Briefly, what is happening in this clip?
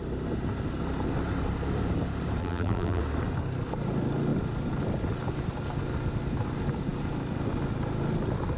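Motorcycle engine running on the move, its pitch shifting several times as the speed changes, over a steady rushing noise.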